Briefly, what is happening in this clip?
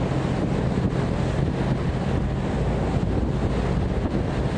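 Wind buffeting the microphone on the deck of a moving tour boat, over the steady low drone of its engine and the rush of water along the hull.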